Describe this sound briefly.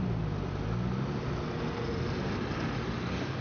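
City street traffic noise.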